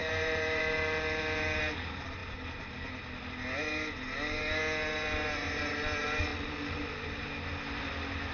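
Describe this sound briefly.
Small racing motorized-bicycle engine heard onboard, held at high revs on the straights and dropping off for the corners several times.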